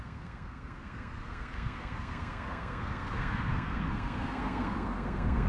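Engine noise of a passing vehicle swelling in the background, with wind buffeting the microphone and getting louder toward the end.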